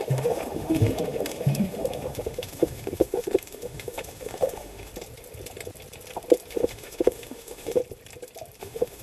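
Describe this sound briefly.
Muffled underwater sound picked up by a submerged camera: a constant crackle of small clicks with swells of water noise.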